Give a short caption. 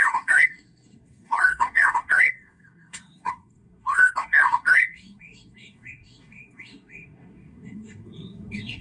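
White-rumped shamas giving mating calls: bursts of fast, rising chattering notes and rapid clicks.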